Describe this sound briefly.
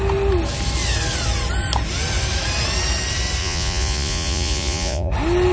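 Electric motors of a Huina radio-controlled excavator whining as they drive the boom, arm and bucket into sand. The whine comes in spurts that rise and fall in pitch.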